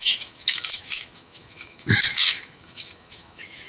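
Folded paper slips rustling and crinkling as they are handled and pulled apart in a plastic tub, with a louder brief crinkle about two seconds in.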